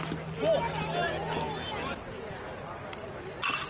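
A baseball bat hits a pitched ball once near the end, a single sharp hit. Voices from the crowd and players run underneath, with one louder shout less than a second in.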